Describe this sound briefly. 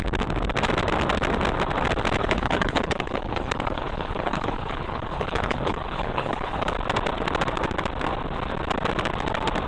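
Loud, steady rush of wind and road noise heard from inside a moving car, with a heavy low rumble.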